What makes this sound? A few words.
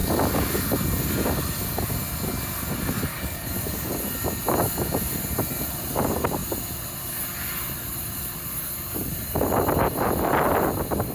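freight train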